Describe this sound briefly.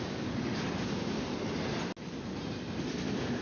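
Norfolk Southern double-stack intermodal freight train passing close by: a loud, steady rumble of steel wheels on rail with a rhythmic clickety-clack of wheels over rail joints.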